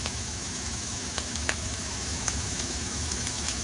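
Scrambled eggs with vegetables sizzling in a lightly oiled frying pan on the burner, a steady sizzle with a few small scattered pops.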